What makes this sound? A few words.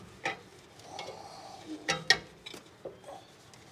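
oil pouring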